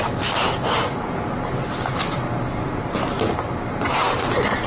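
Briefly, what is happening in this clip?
Handling noise from craft work: several short rustles and a few sharp clicks and soft knocks as a hot glue gun and a paddle are picked up and set down on a craft mat.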